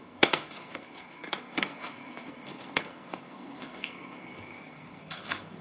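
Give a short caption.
Hand-crafting sounds of air-dry clay figures being shaped.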